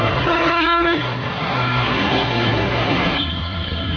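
A vehicle horn gives one short toot about half a second in, over the steady low hum of an engine running.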